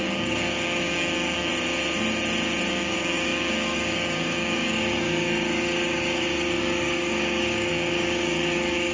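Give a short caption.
Hydraulic test bench running steadily under load, its electric motor and pump whining with several steady tones as they drive a Kawasaki Staffa HMKB200 radial-piston hydraulic motor at about 110 litres a minute and 104 bar.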